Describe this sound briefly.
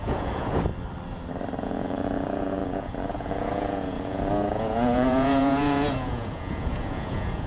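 Motocross bike engine heard from on board, revving up through the gears and dropping off again several times as it is ridden round the dirt track.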